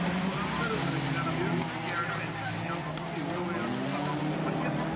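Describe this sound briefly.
A pack of folkrace cars racing, several engines revving at once with their pitches rising and falling against each other as they go through a bend.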